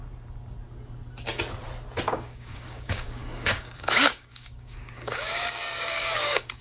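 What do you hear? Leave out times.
Cordless drill motor spinning up in several short runs while a drill bit is fitted in its chuck.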